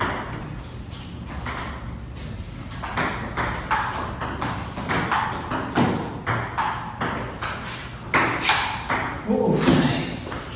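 Table tennis rally: the ping pong ball clicking off the paddles and bouncing on the table in quick hit-and-bounce pairs, the exchange picking up pace after a few seconds, with the sharpest hits near the end.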